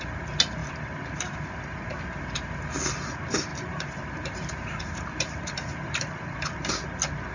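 Wooden chopsticks clicking and scraping against a ceramic plate as the last noodles are gathered up: a handful of scattered short clicks over a steady low hum.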